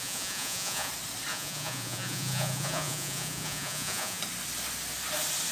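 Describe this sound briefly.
Snails and seasonings sizzling steadily in a nonstick frying pan on a gas stove, with chopsticks clicking against the pan now and then as they are stirred. It is a dry stir-fry, with the seasonings worked in before any water is added.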